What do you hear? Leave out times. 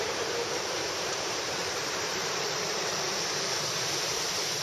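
Waterfall rushing, a loud, steady noise of falling water.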